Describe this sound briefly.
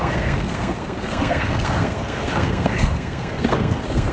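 Kayak paddling on open sea: paddle blades dipping and splashing and water rushing past the hull, under a steady rumble of wind on the microphone.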